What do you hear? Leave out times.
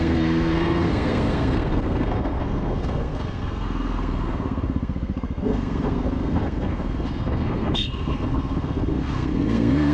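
KTM 250 Adventure's single-cylinder engine under way, its pitch rising and falling as the throttle is opened and closed through the gears, over a constant rushing noise.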